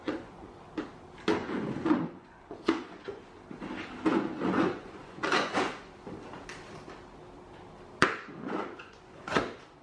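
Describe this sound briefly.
Cardboard shipping box being cut and opened with scissors: irregular scraping and rustling of cardboard and packing tape, with a few sharp knocks.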